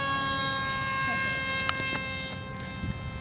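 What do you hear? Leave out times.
Scratch-built RC delta wing's motor and propeller whining steadily in flight, the pitch wavering slightly up and down as it flies and turns.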